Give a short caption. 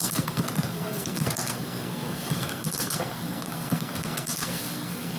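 Typing on a keyboard.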